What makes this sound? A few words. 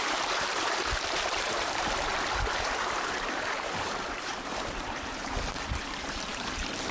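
stream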